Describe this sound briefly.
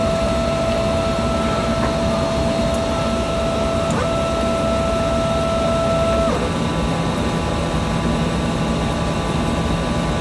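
Steady high-pitched whine from a DIY CoreXY 3D printer's stepper motors and drivers.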